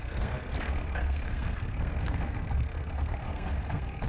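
Mountain bike rolling over sandstone slickrock: a steady low rumble of wind on the microphone, with scattered sharp clicks and rattles from the bike.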